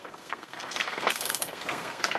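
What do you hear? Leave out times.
Clear plastic greenhouse sheeting crinkling and crackling as hands work it around a dome hub and fasten it with zip ties. The crackle is irregular.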